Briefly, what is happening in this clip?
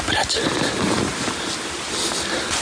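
Whispered speech: men talking in hushed voices.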